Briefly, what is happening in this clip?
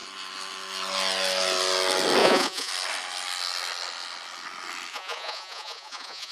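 Radio-controlled model Piper Cherokee's propeller engine on its takeoff run and climb.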